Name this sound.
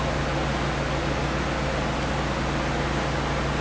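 CNC machine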